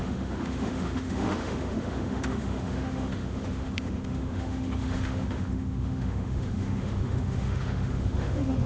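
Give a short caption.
Steady low rumble of wind on the microphone and sea against the jetty rocks, with a few faint clicks.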